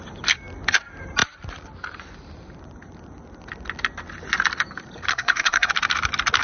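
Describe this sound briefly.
Vektor CP1 airsoft gas pistol being handled: sharp metal and plastic clicks from its magazine and slide, a few of them louder.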